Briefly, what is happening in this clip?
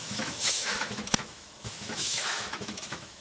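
Vertical form-fill-seal bagging machine cycling.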